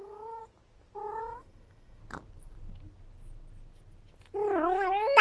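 Persian cat yowling: two short calls, then a louder, longer wavering howl near the end that jumps up in pitch. It is the delighted yowl she makes over very tasty food.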